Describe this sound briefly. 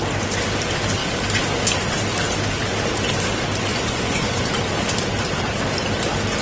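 Steady rain falling on leaves and wet stone steps: a dense, even patter of many small drop hits.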